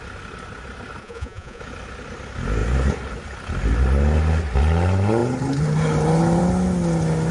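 Off-road 4x4's engine running steadily, then revved: two short blips about two seconds in, then held high for about three seconds before the revs drop back.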